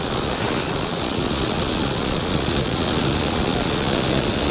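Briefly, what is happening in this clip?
Ocean surf breaking and washing up the beach, a steady loud rush.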